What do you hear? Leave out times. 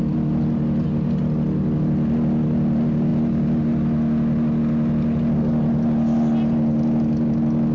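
Motorbike engine running steadily while riding.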